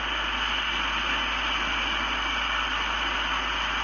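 Steady engine noise: an even, unbroken rush with no change in pitch or level.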